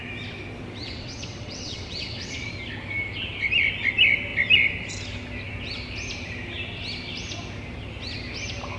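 Birds chirping and twittering: many short, repeated high calls, busiest about three to four seconds in.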